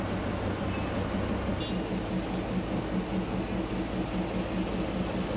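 NDM6 narrow-gauge diesel locomotive's engine idling at a standstill, a steady low hum with a regular fast throb.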